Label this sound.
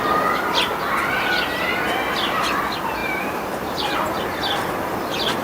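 bird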